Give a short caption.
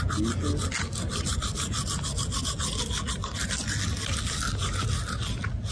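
Manual toothbrush scrubbing teeth in quick, even rhythmic strokes close to the microphone, over a steady low background hum.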